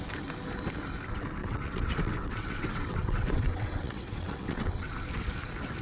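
Mountain bike riding down a dirt singletrack: wind buffeting the microphone over the rumble of tyres on dirt, with many short rattles and clicks from the bike over the bumps.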